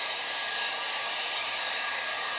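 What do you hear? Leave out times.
Electric heat gun running on its low setting: a steady rush of blowing air with a faint high whine, drying lighter-fluid (shellite) off small clock parts.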